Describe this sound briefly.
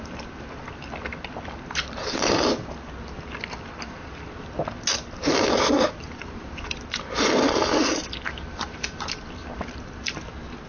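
Close-up eating sounds.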